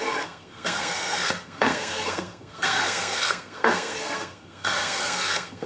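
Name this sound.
hand plane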